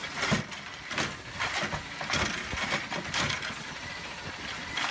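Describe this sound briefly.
Garbage truck engine running while its hydraulic automated side-loader arm works.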